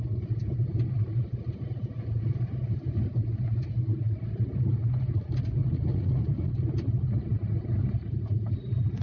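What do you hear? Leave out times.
Motorcycle riding along a rough dirt track: a steady low rumble of engine and wind, with scattered light knocks from bumps.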